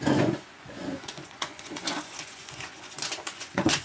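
Cellophane shrink-wrap crackling and crinkling as it is torn off a sealed box of trading cards, a run of small irregular clicks with a louder rip near the end.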